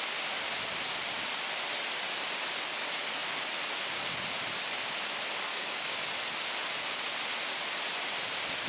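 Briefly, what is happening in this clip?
Dudhsagar Falls, a large waterfall, rushing down over rock: a steady, loud hiss of falling water.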